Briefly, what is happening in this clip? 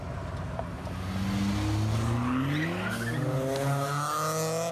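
Cars accelerating hard one after another, each engine rising in pitch in sweeps that break and restart lower as it shifts.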